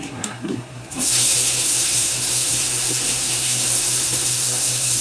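Kitchen sink faucet turned on about a second in and running steadily as hands are washed free of lemon juice, after a couple of small knocks.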